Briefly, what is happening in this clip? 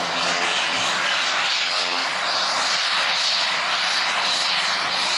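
Single-engine floatplane's engine and propeller running as the plane skims across the water on its floats.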